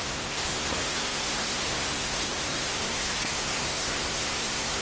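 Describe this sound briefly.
Loud, steady hiss like static or white noise, bright and unchanging throughout.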